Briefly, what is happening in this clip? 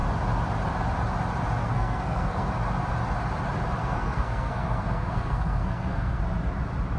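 A car driving in city traffic, with a steady low road rumble.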